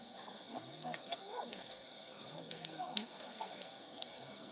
Kadogawa, Miyazaki, Japan - Before Bedtime at a Campsite in Miyazaki
I don't remember the name of this campsite, but I made this recording while waiting for the embers of our fire to die down and kids to calm down and go to bed.
宮崎県, 日本